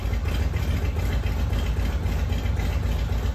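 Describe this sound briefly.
Harley-Davidson 131 cubic inch Stage 4 V-twin, freshly started, idling through Bassani headers as its Thundermax module runs the initial idle tune.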